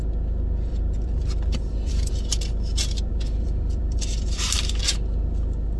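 Thin book pages being turned and rustled as someone pages through to a passage: a string of short papery rustles, the sharpest two about five seconds in, over a steady low hum.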